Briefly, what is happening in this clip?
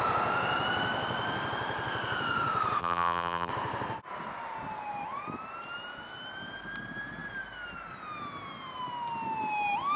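Emergency vehicle siren on the wail setting.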